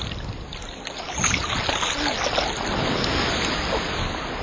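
Ocean surf and water sloshing and washing right against the microphone, with a steady rumble, as small waves break around a swimmer on a bodyboard.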